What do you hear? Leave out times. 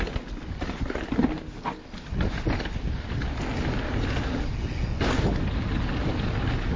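Wind buffeting the microphone of a bike-mounted camera on a descending mountain bike, over the rolling noise of knobby tyres on a dirt and gravel trail, with frequent knocks and rattles from the bike as it goes over bumps.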